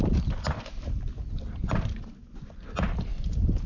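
Four sharp blows of a hand tool striking wood or stone, about one a second, over a low rumble that is strongest at the start.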